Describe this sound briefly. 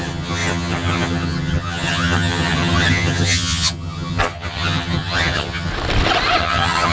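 Traxxas Slash 2WD radio-controlled trucks running on a dirt track: their motors whine, rising and falling in pitch as they rev and let off, over a haze of tyre and dirt noise.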